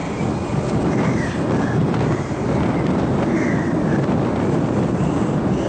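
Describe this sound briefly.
Wind buffeting the microphone outdoors: a steady low rumble with no clear strike of club on ball.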